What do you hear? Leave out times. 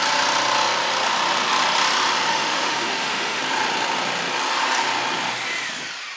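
Reciprocating saw cutting through a wooden 2x4 stud, the blade sawing steadily through the wood.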